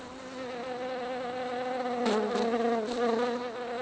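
A honeybee buzzing in one steady hum that wavers slightly in pitch. A few faint clicks come in the second half.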